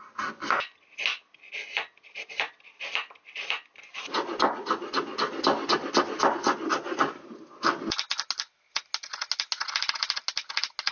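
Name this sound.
knife chopping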